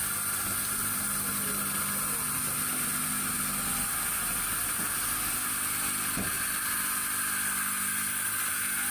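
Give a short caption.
Plecobot Hax-A facade cleaning robot running on a glass facade: a steady motor hum with a hissing, sizzle-like noise like water spray. A few sharp clicks stand out over it.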